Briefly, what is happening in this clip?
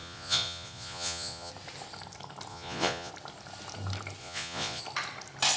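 White plastic ladle stirring thick chicken korma gravy in an aluminium pot, with scrapes and knocks against the pot and the gravy cooking.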